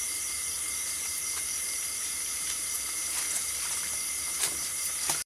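Steady night insect chorus: a high shrill hiss with a constant tone and a pulsing trill, with a few faint clicks and rustles. It cuts off abruptly near the end.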